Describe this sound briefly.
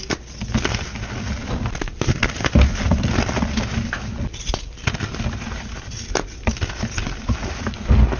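Hands crushing blocks of reformed gym chalk: the pressed chalk cracks and crumbles into powder with an irregular run of crunching and crackling.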